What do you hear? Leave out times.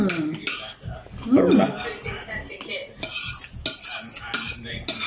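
Metal spoons and forks clinking and scraping on ceramic dinner plates during a meal, in many short irregular clicks.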